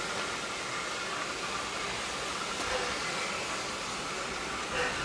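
Steady hiss of steam escaping from a Barton Wright 0-6-0 steam locomotive standing at the head of its train, with a short thump near the end.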